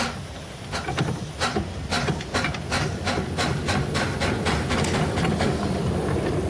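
Small narrow-gauge steam locomotive's exhaust chuffing as it runs towards the listener, the beats settling to about three a second and growing louder towards the end.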